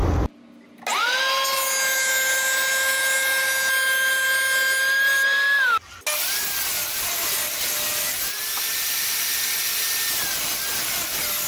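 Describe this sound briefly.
Ryobi miter saw cutting pallet-wood boards.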